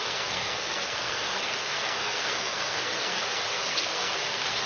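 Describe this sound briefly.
Steady rain falling as an even hiss, with a few faint ticks of drops here and there.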